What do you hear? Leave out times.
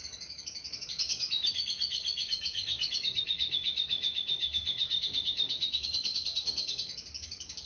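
Caged lovebird singing in full voice.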